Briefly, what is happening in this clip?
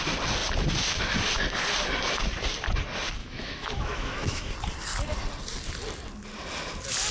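Footsteps and rustling through tall grass, with irregular knocks and scrapes from a camera carried low in the grass.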